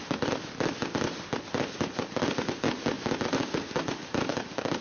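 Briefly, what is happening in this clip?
Daytime consumer fireworks.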